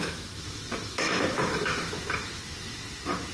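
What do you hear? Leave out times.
Irregular metal clicks and clanks of a hand wrench working a bolt on a fan-shroud mounting bracket at the radiator.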